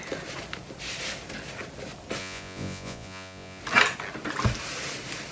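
Fabric and zipper tape rustling faintly as hands smooth the sewn zipper compartment flat, with a brief louder rustle about three and a half seconds in and a soft thump just after as the iron is brought down onto the fabric.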